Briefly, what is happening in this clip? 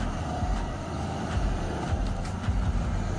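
Caterpillar 320D hydraulic excavator's diesel engine running steadily under load as its boom and bucket push a tree over.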